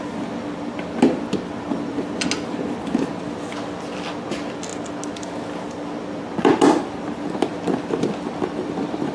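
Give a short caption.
Screwdriver work on a generator's plastic front panel: scattered clicks, taps and a few sharper knocks as the panel is refastened, over a steady low hum.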